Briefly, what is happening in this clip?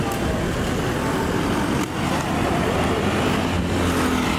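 Busy street ambience.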